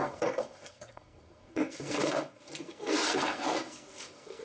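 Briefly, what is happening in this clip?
Tools and wood being handled on a wooden workbench.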